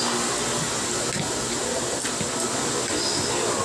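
Metal spoon and fork clicking against a plate while eating: a few sharp clicks spaced irregularly, the loudest about a second in.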